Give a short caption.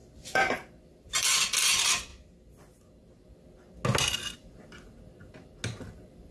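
Kitchen utensils knocking and scraping against metal cookware in a few separate clatters.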